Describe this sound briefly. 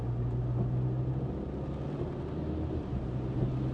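Car driving through rain, heard from inside: a steady low engine and road hum under a hiss of rain.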